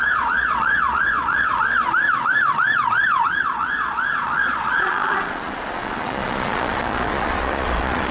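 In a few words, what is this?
police siren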